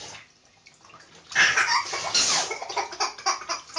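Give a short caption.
Babies laughing and babbling.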